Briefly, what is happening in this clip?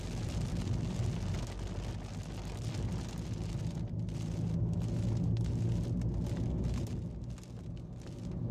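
Rain on a moving car, heard from inside the cabin: a steady hiss of rain and wet tyres over a low road and engine rumble.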